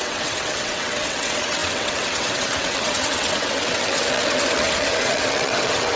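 Lionel model trains running on the layout track: a steady rolling rumble of wheels and motors with faint rail clicks, growing louder in the second half as a locomotive passes close by.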